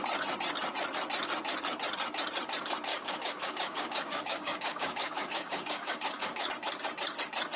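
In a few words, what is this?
chaff cutter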